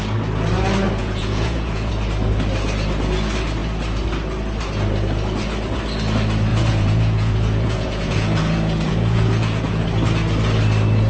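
Self-propelled bale unroller running, its engine hum under a steady mechanical clatter from the unrolling mechanism as it feeds a round hay bale out.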